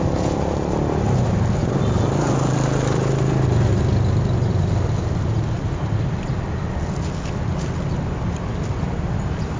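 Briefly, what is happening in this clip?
Steady street traffic rumble.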